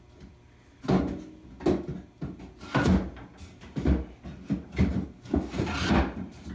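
Aluminium screen-printing frame, freshly coated with emulsion, being slid into a slot of a wooden drying-cabinet rack: a run of knocks and scrapes of frame on wood, starting about a second in, the loudest near the end.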